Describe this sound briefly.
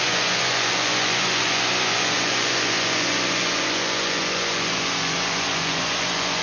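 Supercharged engine of a two-wheel-drive pulling truck running flat out at a steady high pitch while dragging a weight-transfer sled, with a strong hiss over the engine note.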